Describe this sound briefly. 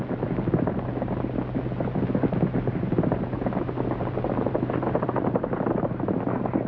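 Gunfire in a Western gunfight: a continuous crackle of shots.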